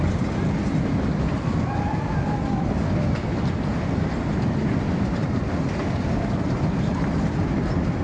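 Vintage 1937 Lakin's fairground ride running at speed: its cars rumble and clatter steadily on their wheels as they whirl round the platform, with a few faint squeals.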